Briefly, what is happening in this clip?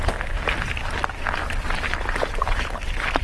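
Cross-country mountain bike ridden over loose, rocky desert trail: tyres crunching on gravel and the bike rattling over stones, with a steady wind rumble on the camera microphone.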